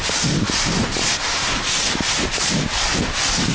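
Board duster rubbed briskly back and forth across a chalk blackboard, wiping chalk writing off in quick strokes, about four a second.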